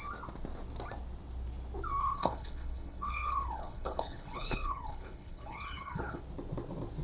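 Kitten mewing: about five short, high calls, each rising and then falling in pitch, roughly one a second, with faint rustles in between.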